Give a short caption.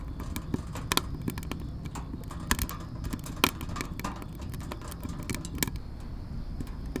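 Wood fire burning in a small stainless-steel camping stove: a steady low rumble with frequent sharp crackles and pops.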